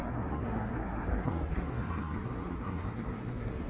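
Steady rushing outdoor noise with no single sound standing out, the kind of wind-and-traffic wash a body-worn camera picks up while walking across a parking lot.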